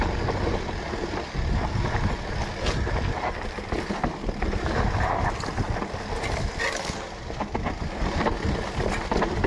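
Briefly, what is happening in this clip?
Mountain bike rolling down a dirt singletrack, heard from a handlebar-mounted camera: a steady low rumble of wind and knobby tyres on dirt, with scattered clicks and rattles from the bike over bumps.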